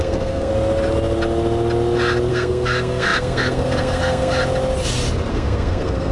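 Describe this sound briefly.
Turbocharged 657 cc inline-three of a big-turbo Suzuki Cappuccino kei car, pulling up through a gear with its pitch slowly rising.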